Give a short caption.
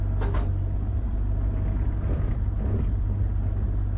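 Excavator engine running steadily under load as the bucket digs, with a few sharp knocks and scrapes from the bucket.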